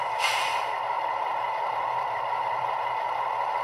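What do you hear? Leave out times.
Soundtraxx Tsunami2 sound decoder playing an Alco diesel prime mover at idle through a small ESU Sugar Cube speaker in a model locomotive: a steady, thin engine drone. Part way through there is a click and, shortly after, a brief hiss of air.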